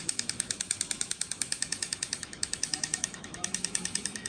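Q-switched Nd:YAG laser handpiece firing rapid pulses over skin coated with carbon paste, each pulse a sharp snap, about ten a second, as the carbon layer is blasted off in a carbon laser peel.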